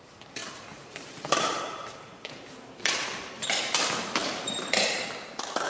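Badminton rackets striking a shuttlecock back and forth in a rally: a string of sharp hits that come closer together in the second half, mixed with footfalls on the court floor.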